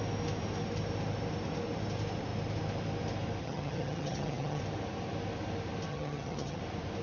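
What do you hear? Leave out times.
Double-decker city bus on the move, heard from inside the upper-deck cabin: steady engine and road rumble with a low hum, and a faint high whine that rises and falls a few times.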